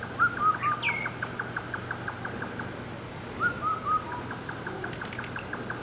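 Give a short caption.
Outdoor ambience of birds chirping and calling: many short chirps and falling notes over a continuous fast trill, with a faint low hum underneath.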